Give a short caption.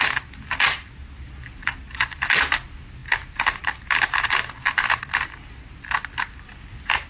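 Stickerless 3x3 speedcube being turned fast: bursts of rapid plastic clicking with short pauses between them.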